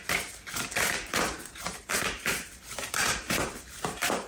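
Oracle cards being shuffled and handled by hand: a quick string of short, crisp rustles, about three a second.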